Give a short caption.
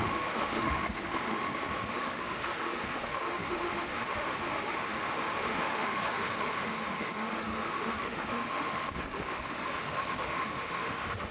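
Off-road buggy engine running steadily under way on a dirt track, with wind and tyre rumble, heard from on board the moving buggy.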